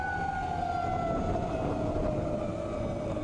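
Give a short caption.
Fire engine siren wailing.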